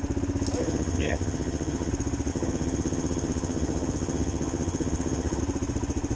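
Single-cylinder four-stroke dual-sport motorcycle engine running steadily at an even speed, with a fast, even pulse.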